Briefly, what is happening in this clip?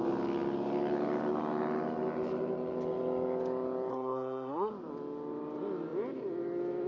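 Motorcycles passing close by on a highway.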